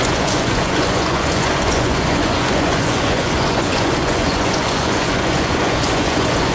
Carrer de Joan Blanques, Barcelona, España - Rain15042020BCNLockdown
Recorded from a window in Barcelona during the COVID-19 lockdown. Raw field recording of rain and some street noises, such as cars and birds. Made using a Zoom H2.
Barcelona, Catalunya, España